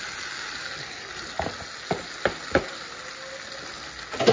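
Onion, green bell pepper and tomato sizzling steadily in a nonstick frying pan as shredded chicken is added and stirred in, with four sharp knocks on the pan about halfway through and a few more near the end.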